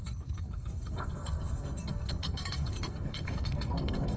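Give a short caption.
Light, scattered clinks and taps of china cups, saucers and a metal spoon, over a steady low rumble of room tone.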